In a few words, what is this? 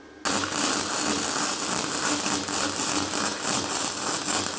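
welding arc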